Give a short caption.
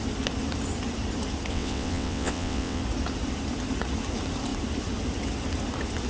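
Spring-fed river water flowing steadily in a low, even rush, with light rain falling, single drops heard as scattered faint ticks.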